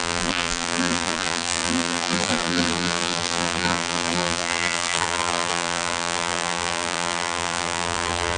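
Wild boar feeding at night: scattered sharp clicks and rustling, with a few low grunts in the first few seconds, over a steady hiss that carries on alone near the end.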